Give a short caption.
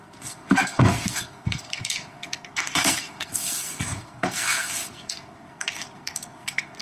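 A sealed cardboard shipping case being handled and opened: scattered taps and scrapes of cardboard.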